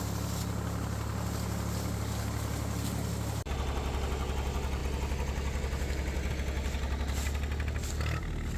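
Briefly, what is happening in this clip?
Tractor engine running steadily as it powers a trailed SIP Tornado 80 corn picker harvesting maize, with the machine's mechanical clatter over the engine hum.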